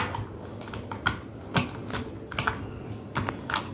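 Hard plastic building bricks and gear pieces clicking and knocking as they are handled and pressed together: a string of faint, irregular light clicks.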